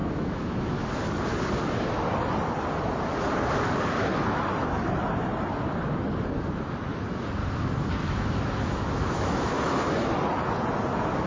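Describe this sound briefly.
Highway traffic noise: cars passing in a steady stream, swelling and fading as each one goes by.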